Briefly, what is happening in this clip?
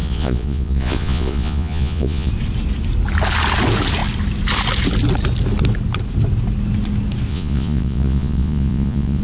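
Steady low wind rumble on the microphone, with faint birds chirping.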